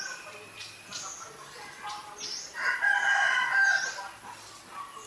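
A rooster crowing once, about two and a half seconds in, over a small bird's short high chirps repeated every second or two.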